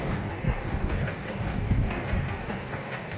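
Low, uneven rumble of an underground metro station concourse, heard through a camera carried by someone walking.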